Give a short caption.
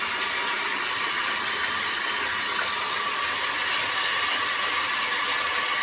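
Steady hiss of water running into a bathtub, with a faint steady whistle over it.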